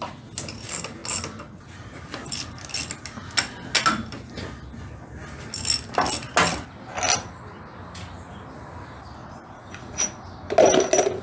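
Socket ratchet clicking in short runs, with metal tools and parts clinking on a diesel engine's cylinder head during teardown, and a louder ringing metal clank near the end.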